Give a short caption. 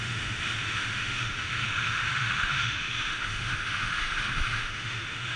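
Skis sliding and scraping over snow on a downhill run, with wind rumbling on the microphone. The hiss grows louder.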